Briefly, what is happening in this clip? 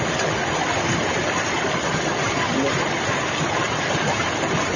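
Water gushing steadily from a tubewell outlet pipe into a concrete tank, a continuous rush.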